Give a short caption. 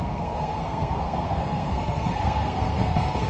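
Freight train hauled by an EF81 electric locomotive rolling past, its wagons' wheels clattering over the rail joints in a steady, loud rumble.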